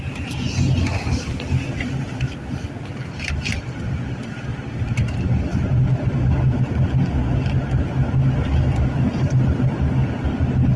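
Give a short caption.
Road noise inside a moving car's cabin: a steady low rumble of tyres and engine that swells and eases a little, with a couple of faint clicks.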